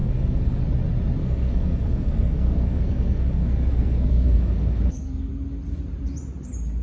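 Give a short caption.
Steady low rumble of a bus cabin while riding: engine and road noise heard from inside.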